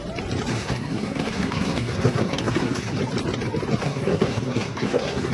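Ride-on toy tractor and trailer rolling over a gravel road: hard plastic wheels crunching and rattling on the stones in a steady, coarse noise.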